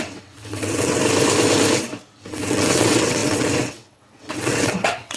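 Electric sewing machine stitching through gathered cotton fabric in two runs of about a second and a half each, with a brief stop between. A few short knocks follow near the end.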